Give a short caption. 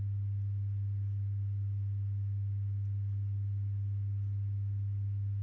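Steady low electrical hum: one deep constant tone with fainter overtones above it, unchanging throughout.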